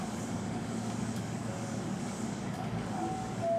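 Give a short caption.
Subway train standing at an underground platform, with the steady hum of its onboard equipment and station noise.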